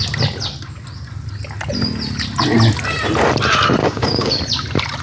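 Birds calling with repeated short, high, falling chirps, along with a few sharp knocks.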